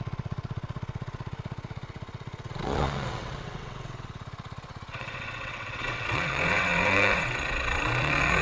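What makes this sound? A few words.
motorcycle engine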